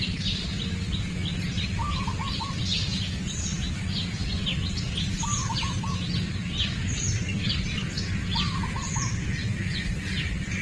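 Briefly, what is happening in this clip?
Birds chirping.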